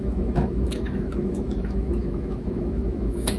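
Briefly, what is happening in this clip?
Scissors cutting through yarn: a few faint snips and clicks.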